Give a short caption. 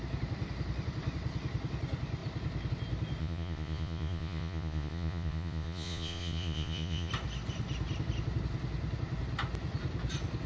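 Diesel engine of a Hitachi EX130 amphibious excavator running steadily, a low even rumble, with a few short sharp clicks or clanks now and then.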